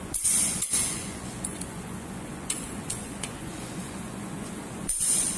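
Click-type torque wrench tightening cylinder head bolts: a pair of sharp metallic clicks about half a second in and another near the end, each marking a bolt reaching the torque set on the wrench, with lighter clinks of the wrench and socket in between.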